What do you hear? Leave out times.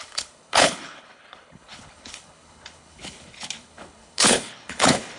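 Shotgun firing about a dozen shots in quick doubles and short strings.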